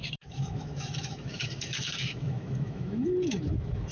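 Steady road rumble inside a moving car, with a few short, crisp crunches from someone chewing fried pork crackling about halfway through.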